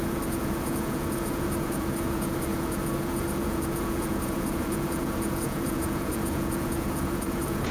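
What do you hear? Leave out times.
Passenger train running, heard inside the driver's cab.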